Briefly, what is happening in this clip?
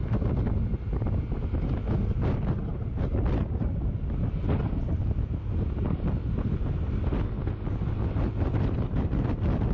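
Steady, heavy wind noise buffeting the microphone of a Yamaha NMax scooter ridden at highway speed, drowning out the engine.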